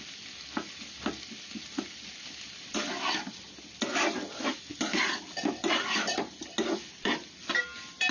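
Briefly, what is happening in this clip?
A metal spatula scraping and pressing against a nonstick pan as it stirs and mashes a thick beetroot and potato mixture.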